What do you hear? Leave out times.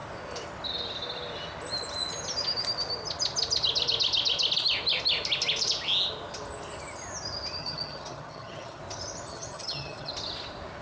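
Male chaffinch singing.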